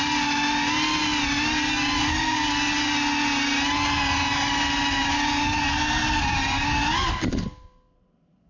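A GEPRC Cinelog 35 cinewhoop's brushless motors and ducted propellers whine steadily, the pitch wavering slightly with throttle. Near the end there is a sharp knock as the drone crashes, and the motor whine cuts off abruptly.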